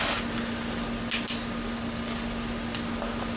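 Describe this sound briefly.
A match head flaring up with a short hiss as a focused 650 nm red laser beam ignites it.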